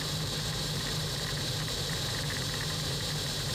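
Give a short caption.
Microlight aircraft's engine and propeller running steadily at constant power, loud and unchanging, with a steady high hiss over it.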